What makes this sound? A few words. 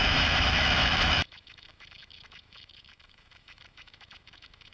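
motorcycle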